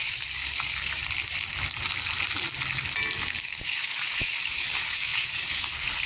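Hot oil sizzling steadily in a small aluminium kadai as dried red chillies and curry leaves fry for a tempering. A spoon stirs them, and there is a single light knock about halfway through.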